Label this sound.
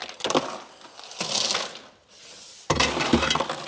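ice cubes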